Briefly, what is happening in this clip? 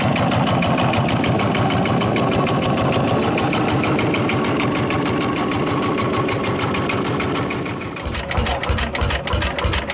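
Vintage engines running in turn.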